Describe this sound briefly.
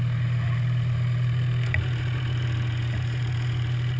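Ski-Doo snowmobile engine idling steadily.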